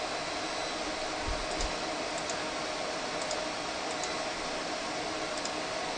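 Steady hiss of room tone with a few faint, scattered computer mouse clicks, and two soft low thumps about one and a half seconds in.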